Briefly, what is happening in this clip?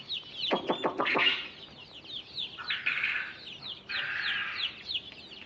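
A flock of young chicks peeping constantly, many short high calls that drop in pitch, with louder spells of calling now and then.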